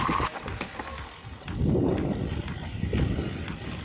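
Mountain bike rolling over a rough dirt trail: tyres rumbling and the bike clattering and rattling over roots. It grows louder from a couple of seconds in.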